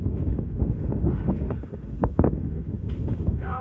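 Wind rumbling on the microphone while a BMX bike lands a jump on a concrete skatepark box, heard as two sharp knocks about two seconds in. A person starts shouting near the end.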